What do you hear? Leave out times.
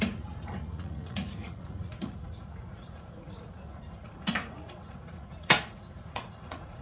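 Metal cooking utensil knocking and scraping against a stainless steel pot as pork pieces are stirred.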